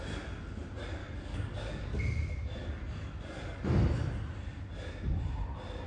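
Heavy breathing of a man doing strict pull-ups in a weight vest, with one strong forceful exhale about three and a half seconds in and a smaller one shortly after.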